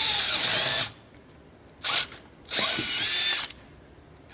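Cordless drill boring a hole into the LGX V6's intake manifold. The motor runs and stops about half a second in, gives one short blip, then runs again for about a second before stopping.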